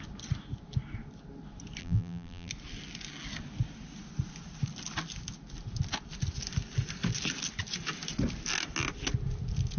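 Clear plastic protective film being peeled off a car's door sill plate and crinkled in the hand: scattered crackles and clicks, growing denser and louder in the second half.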